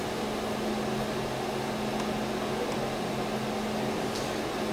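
Steady low hum over a light hiss: room tone, with a few faint ticks.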